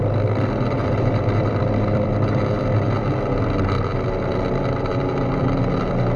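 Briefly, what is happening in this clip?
Foxbat A22LS light aircraft's Rotax 912 flat-four engine and propeller running steadily in flight, heard from inside the cockpit together with the rush of the airflow.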